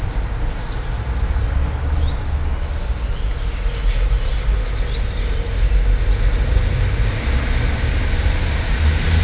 all the mornings of the ... - may 30 2013 thu